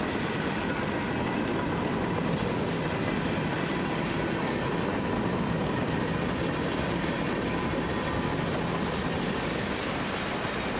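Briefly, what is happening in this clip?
Freight cars (covered hoppers, gondolas and boxcars) rolling past at close range: a loud, steady rolling rumble of wheels on rail, with a thin steady tone running through it.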